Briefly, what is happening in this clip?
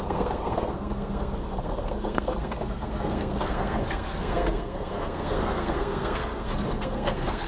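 Inside the cab of a 1997 Volkswagen Saveiro pickup on a dirt road: the engine runs steadily under a low road rumble while towing a loaded livestock trailer.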